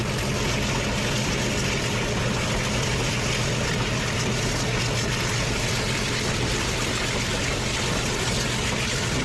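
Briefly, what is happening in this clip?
ALCO diesel-electric locomotive engine running steadily while the train is under way, a loud continuous low throb that holds unchanged throughout.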